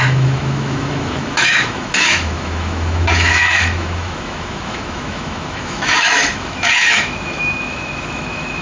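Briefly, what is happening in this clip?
A metal skimmer scrapes and stirs cooked plov rice against the wall of a large kazan, in a series of irregular scraping strokes as the rice is turned and mixed.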